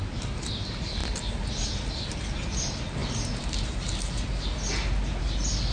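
Repeated short, high-pitched chirps from a small animal, several a second, over a steady low rumble.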